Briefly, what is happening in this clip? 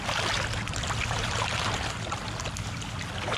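Steady rushing noise of wind and lake water, with scattered faint clicks.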